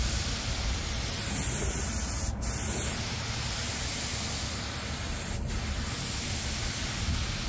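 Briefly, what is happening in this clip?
Compressed-air paint spray gun hissing steadily as a coat of paint goes onto a steel mower deck.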